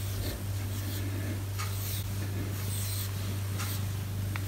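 FURminator deshedding tool's steel edge raked through a British shorthair cat's coat, a faint scratchy rasp with each stroke, about one stroke a second, over a steady low hum.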